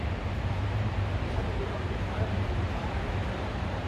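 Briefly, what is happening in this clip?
Steady hiss of rain falling on wet pavement, with a low rumble underneath and faint voices in the background.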